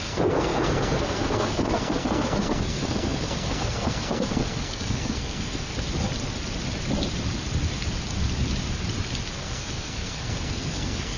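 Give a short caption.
Recorded thunderstorm: steady rain.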